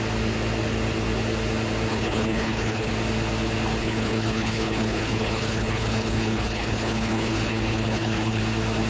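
Steady low hum with an even hiss: room background noise.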